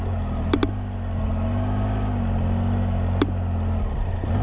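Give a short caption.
Triumph motorcycle engine ridden slowly in a low gear, its pitch rising and falling again and again as the throttle is opened and closed, with scattered sharp clicks.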